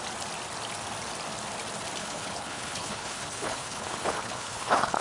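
Water from a boulder fountain splashing and trickling steadily into its basin, with a few faint ticks and one brief knock about five seconds in.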